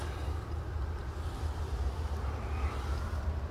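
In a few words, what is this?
footsteps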